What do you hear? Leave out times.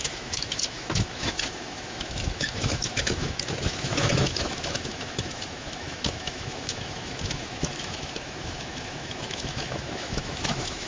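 Cordless drill/driver spinning in several short bursts, backing screws out of a computer power supply's sheet-steel case, with clicks and rattles of the case, board and wires being handled between the bursts.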